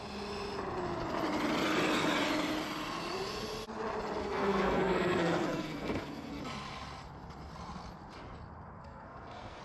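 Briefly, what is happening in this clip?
Brushless electric motor and drivetrain of a 1/5-scale Arrma Outcast EXB RC truck whining up and down in pitch as it speeds up and slows in repeated runs. Its tyres throw up snow in swelling bursts of rushing noise.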